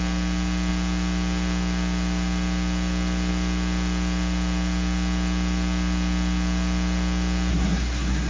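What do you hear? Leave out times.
Steady electrical mains hum with a buzzy stack of overtones and a faint hiss, unchanging throughout, with no other sound: the background noise of a silent film transfer.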